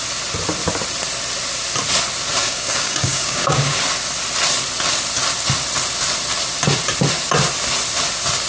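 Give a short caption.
Ground chicken sausage and vegetables sizzling in a stainless steel pan while a spatula stirs and scrapes through them, knocking irregularly against the pan.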